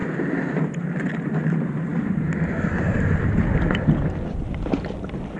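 Wind rumbling on a body-worn microphone, the low rumble cutting off suddenly near the end, with rustling and a few light clicks as a caught fish is handled.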